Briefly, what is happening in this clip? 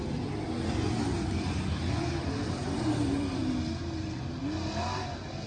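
Several race car engines running laps together, their pitch rising and falling over and over as they speed up and slow down around the track.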